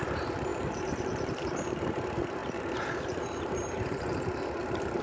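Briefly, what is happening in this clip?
Bicycle rolling on asphalt.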